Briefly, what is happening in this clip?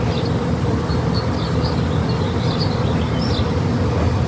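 Honeybee swarm buzzing: the steady, dense hum of many bees flying around the swarm cluster, slowly growing louder.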